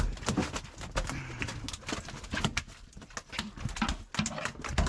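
Repeated knocks and deep thumps on a fibreglass boat deck as a conger eel is clubbed with a wooden stick and thrashes and slaps against the deck.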